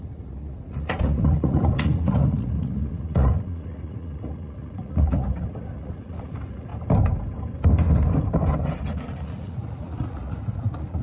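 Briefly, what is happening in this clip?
A CNG-powered McNeilus rear-loader garbage truck running steadily while trash is loaded, with about a dozen irregular bangs and thuds of cans and bags hitting the hopper.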